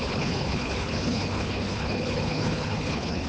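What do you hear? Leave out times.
Inside a moving Volvo B7LA articulated bus: steady engine and road noise.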